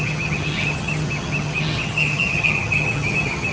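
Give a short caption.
Outdoor ambience: a high, rapidly pulsing chirping that goes on in long runs with short breaks, over a steady low rumble, with a few brief low gliding calls.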